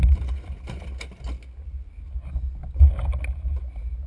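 Low uneven rumbling of wind and handling on a head-mounted camera as a diver climbs aboard a boat with a speargun, swelling just after the start and again about three seconds in, with a few light knocks of gear against the boat.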